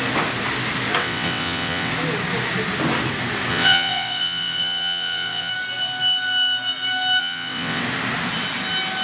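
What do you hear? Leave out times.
Weeke Venture 107M CNC machining centre running, with steady shop noise.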